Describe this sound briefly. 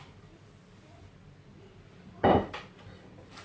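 Crockery handled over an earthenware tagine.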